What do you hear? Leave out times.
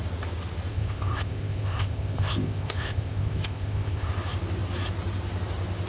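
A drawing tool scratching short strokes across a porcelain surface, faint and irregular, over a steady low hum.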